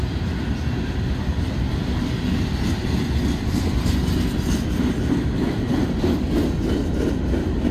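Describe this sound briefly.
Norfolk Southern mixed freight train rolling past close by.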